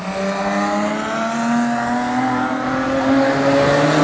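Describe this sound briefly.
A pack of circuit racing cars at high revs coming through a corner, several engine notes overlapping and gliding in pitch.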